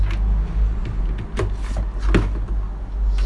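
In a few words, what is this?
heat gun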